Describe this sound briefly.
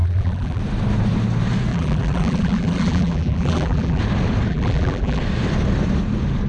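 Car driving with steady road and wind noise on the microphone over a low engine hum.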